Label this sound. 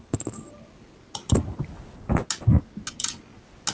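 computer keyboard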